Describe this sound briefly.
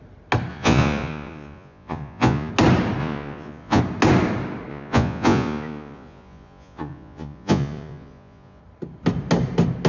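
Hammer blows on a wooden block held against the steel window frame of a Ford Explorer door.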